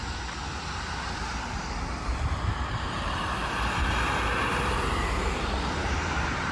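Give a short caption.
Road traffic: cars passing on the street.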